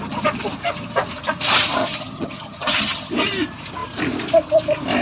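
Several pigs grunting in a pen, with irregular short noisy bursts about two and three seconds in.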